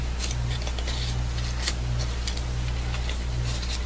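Layered paper flower petals bent open by hand, giving faint, scattered paper rustles and crackles over a steady low hum.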